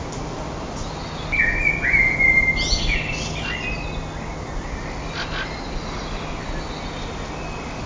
Soundscapes > Nature
Blackbirds and birds after a thunderstorm. You can use the recording for any purpose. It would be nice if you could send me the result if you use it, but it's not necessary. So enjoy the birds - and have a great day!